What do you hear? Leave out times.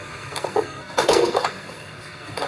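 Plastic parts of a Driven toy tow truck being handled: scattered light clicks.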